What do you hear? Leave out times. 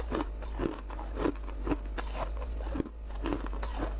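Frost-covered freezer ice being bitten and chewed close to the microphone: a dense, continuous run of crisp crunches, cracks and scrapes, over a steady low hum.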